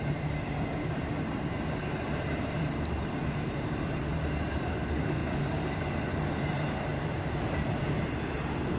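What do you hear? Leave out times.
Double-stack intermodal freight train rolling past: a steady, continuous rumble of steel wheels on rails, with faint high ringing tones above it.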